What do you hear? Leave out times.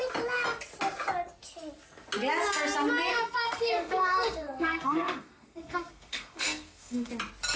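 Cutlery and serving utensils clinking and scraping against plates and bowls as food is dished out at a table, in many short scattered clicks, with voices of adults and children talking throughout.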